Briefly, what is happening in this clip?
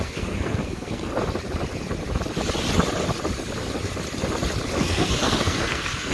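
Wind buffeting the microphone over the steady wash of small ocean waves, with surges of surf as waves break on a rock breakwater and wash across the sand several times.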